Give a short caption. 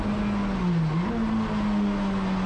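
Race-prepared hot hatch's engine heard from inside the cabin, running hard at high revs on track. Its pitch drops sharply and climbs back several times in quick dips as the driver lifts and changes gear for the corners.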